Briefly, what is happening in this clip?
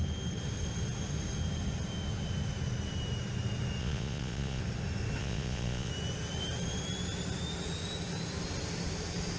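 Aero L-29 Delfín's Motorlet M-701 turbojet heard from inside the closed cockpit: a steady low rumble under a high compressor whine. The whine sinks slowly.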